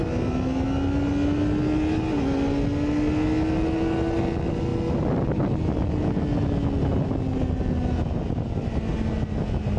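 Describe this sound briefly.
Sport motorcycle engine, heard from onboard, running hard around a race track over heavy wind rush.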